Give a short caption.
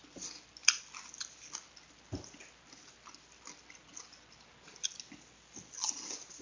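A person chewing and biting crunchy lime-and-jalapeño chips topped with tuna, close up. Faint crunches and mouth sounds come and go.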